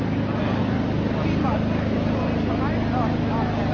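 An engine running steadily at a constant speed, with a low even hum, under the chatter of a crowd talking.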